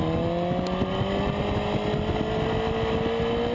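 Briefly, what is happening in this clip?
Onboard sound of an Aprilia RSV4's V4 engine ridden hard on track, over heavy wind rush.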